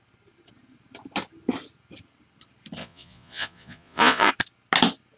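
Trading cards and packaging handled by hand: scattered soft rustles and clicks, then three loud sharp knocks near the end.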